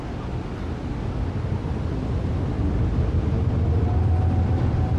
Escher Wyss, Zürich, Sound and the City - Sound and the City #07
Die Rangierlok eines schweren Güterzuges, bizarr in dieser Umgebung eines der verkehrsreichten Plätze in Zürich, überdeckt kurzzeitig den Automobilverkehr, potenziert noch durch die Fahrbahngeräusche, die sich von der darüberliegenden Hochstrasse vielfach an den Fassaden der umliegenden Gebäude brechen. Ein paar Schritte entfernt ein Trinkwasserbrunnen: nichts ist davon zu hören. Auch die Menschen, die sprechend vorbeigehen oder in den umliegenden Gartenrestaurants sitzen: sie bleiben stumm.
Art and the City: Los Carpinteros (Catedrales, 2012)
Zurich, Switzerland, 3 September 2012, 15:30